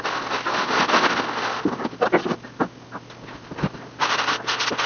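Drywall joint compound being hand-sanded with a sanding block or sponge: two stretches of rasping strokes against the wall, with scattered clicks and knocks between them.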